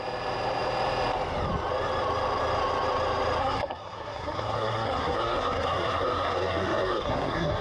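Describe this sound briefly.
Motorcycle engine running while riding, its pitch drifting gently up and down.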